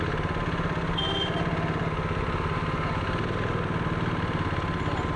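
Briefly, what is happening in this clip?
Motorcycle engine running steadily at an even pace.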